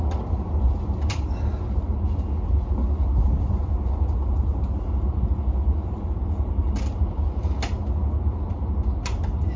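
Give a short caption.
Wind buffeting the microphone.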